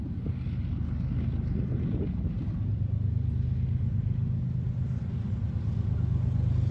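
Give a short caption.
CSX GE diesel-electric locomotive hauling a ballast train, its engine running with a steady low drone that grows louder as it approaches and passes.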